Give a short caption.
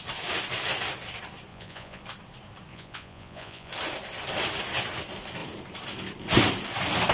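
Off-camera rummaging.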